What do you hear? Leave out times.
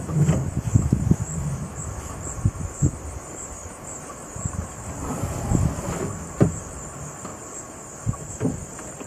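Steady, shrill insect chorus, with scattered soft knocks and thumps.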